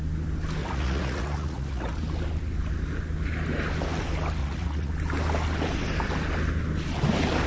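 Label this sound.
waves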